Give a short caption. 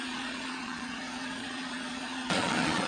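Diesel engines at work.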